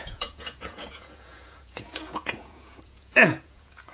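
Knife and fork scraping and clicking on a ceramic plate as a rasher of bacon is sawn through, in scattered bursts. A short vocal sound about three and a half seconds in is the loudest thing.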